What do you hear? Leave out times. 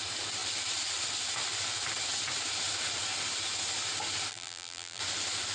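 Hot oil sizzling steadily in a wok as chopped ginger, green chillies and fresh coriander fry, with a wooden spatula stirring through them and making a few light clicks against the pan.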